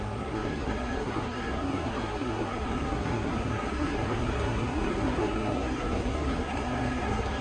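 Massey Ferguson 6713 tractor's diesel engine and drivetrain running steadily in gear at speed, heard from inside the cab: a low rumble with a steady whine.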